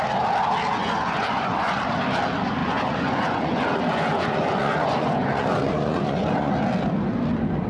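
Twin jet engines of an F/A-18 Hornet fighter making loud, steady jet noise as it passes and banks. Near the end the sound shifts lower in pitch.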